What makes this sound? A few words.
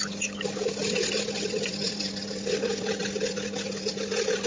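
pencil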